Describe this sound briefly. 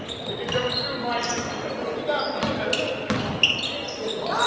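Basketball bouncing on a hardwood gym floor with sneakers squeaking, under the voices of players and a small crowd echoing in a large hall.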